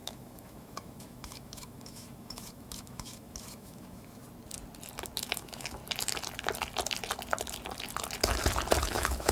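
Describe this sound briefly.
Wire whisk beating browned butter into thick financier batter in a glass bowl: wet stirring with the wires clicking and scraping against the glass.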